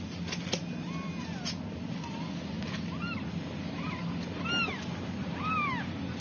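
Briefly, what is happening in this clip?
Newborn kittens mewing while they nurse.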